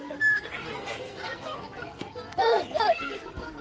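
Children's voices chattering and calling out while they play, with a loud child's shout about two and a half seconds in.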